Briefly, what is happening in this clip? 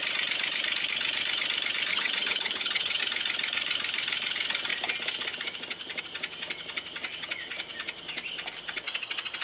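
Three-cylinder inline Wig-Wag model engine running on compressed air: a fast, even triple chuff from the exhausts over a steady hiss of escaping air.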